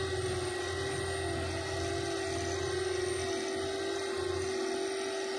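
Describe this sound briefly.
Claas Lexion 770TT combine harvester running steadily under load, a constant drone with a high-pitched whine, while a John Deere tractor tows it out of soft ground.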